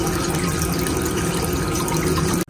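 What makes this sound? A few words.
running water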